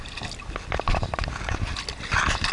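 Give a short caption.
Boxer puppy wading and pawing through shallow water in a plastic paddling pool: splashing and sloshing in short bursts, with many sharp clicks and knocks close to the microphone.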